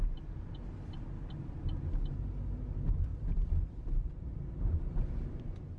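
Car driving, heard inside the cabin: a steady low road and engine rumble. A regular light ticking, about three a second, runs through the first two seconds and then stops.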